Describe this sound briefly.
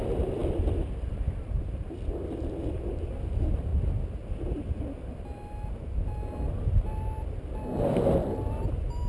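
Wind buffeting the microphone in flight, a steady low rumble with one stronger gust.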